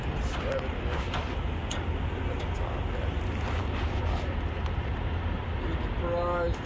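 Steady low outdoor rumble, with a few faint metallic clicks from needle-nose pliers working at the spindle nut and cotter pin of a trailer wheel hub, which is being taken apart over a bad wheel bearing.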